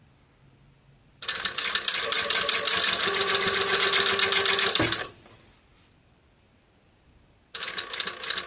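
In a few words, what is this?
sewing machine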